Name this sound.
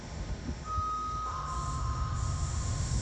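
signal tone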